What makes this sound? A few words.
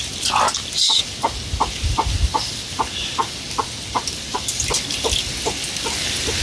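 chicken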